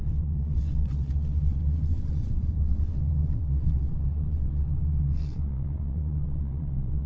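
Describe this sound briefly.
Steady low rumble of a car's tyres and engine on a wet road, heard from inside the cabin while driving, with a few faint brief ticks.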